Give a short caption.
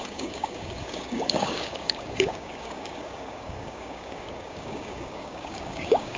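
Shallow river water running steadily over a stony bank.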